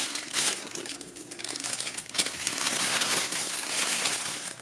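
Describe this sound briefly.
Clear plastic bag crinkling and rustling as a boxed car stereo head unit is lifted out and unwrapped, with scattered small handling clicks.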